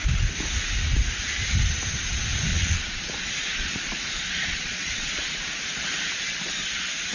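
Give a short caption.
Steady high-pitched hiss of forest ambience under the trees.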